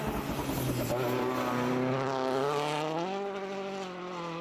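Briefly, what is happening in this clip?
Citroën DS3 WRC rally car's 1.6-litre turbocharged four-cylinder engine at full effort, its pitch rising and dropping again and again through gear changes and lifts.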